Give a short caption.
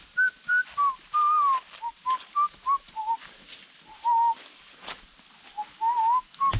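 A person whistling a long string of short notes that rise and fall in pitch, close and loud.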